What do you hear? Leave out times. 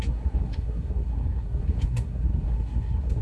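A steady low background rumble, with scattered light clicks and a brief rustle from trading cards in plastic sleeves being handled and set down by gloved hands.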